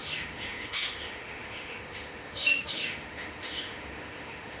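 Pet parrot giving a handful of short chirps and squawks, the loudest about a second in.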